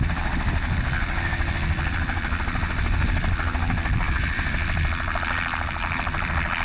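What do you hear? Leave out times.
Bell 206L-3 LongRanger III helicopter's two-blade main rotor and single turbine engine running as it hovers low and flies off. The steady blade chop sits under a high, steady turbine whine.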